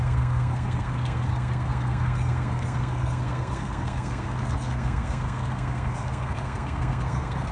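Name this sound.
background noise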